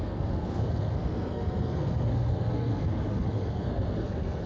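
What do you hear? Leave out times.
Steady outdoor rumble of wind on a phone microphone mixed with road traffic noise, heaviest in the low end.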